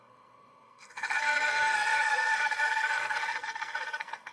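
Bandsaw blade cutting a dovetail tail cut into a mahogany board. The cut starts about a second in as a loud hiss of sawing with a steady whine over it, lasts about three seconds, and stops shortly before the end.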